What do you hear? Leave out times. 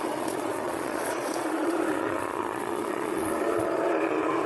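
Insects chirring steadily in a high, rapidly pulsing drone.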